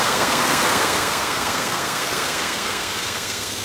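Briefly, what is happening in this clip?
Small waves breaking and washing up a sandy beach.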